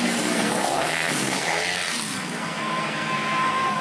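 Racing automatic scooters going past at high revs, their engine pitch rising and then falling as each one passes, twice in the first half; a steady high engine note holds through the second half.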